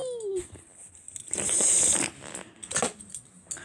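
A child's voice trails off in a falling tone. About one and a half seconds in comes a short hissing whoosh, followed by a few light clicks near the end.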